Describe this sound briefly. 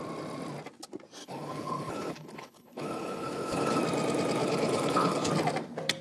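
Domestic sewing machine stitching a seam through woven fabric, its motor running at a steady pitch in two runs.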